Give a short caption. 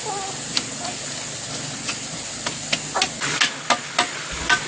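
Repeated sharp knocks at an uneven pace.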